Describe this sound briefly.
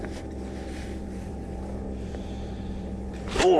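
Steady low hum of a boat motor running.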